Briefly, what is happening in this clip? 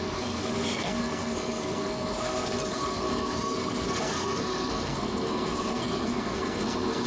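CNC vertical turret lathe turning a large metal ring: a steady machining noise of the insert cutting and the table turning, with a hum of several steady tones. Chips give a couple of sharp ticks.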